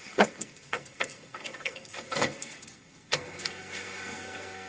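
Keys jangling and clicking in the car's ignition, then about three seconds in a steady electric hum starts as the ignition is switched on and runs for about two seconds, before the engine is cranked.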